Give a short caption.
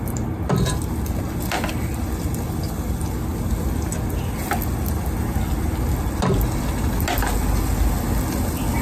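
Battered okra frying in hot oil in a pot, a steady low sizzle.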